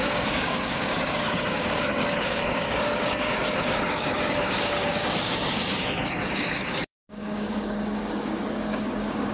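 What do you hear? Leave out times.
Ropa Tiger 6S self-propelled sugar beet harvester working: its diesel engine runs steadily under load along with the rumble of the lifting and cleaning gear.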